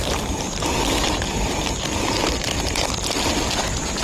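Clear plastic bag crinkling and rustling as it is handled by hand, with irregular crackles and one sharper click a little over two and a half seconds in.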